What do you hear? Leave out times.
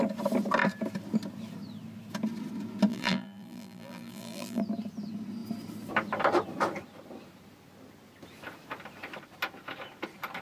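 Scattered clicks, taps and rustles of handling noise as parts of the jet ski are touched and the camera is moved.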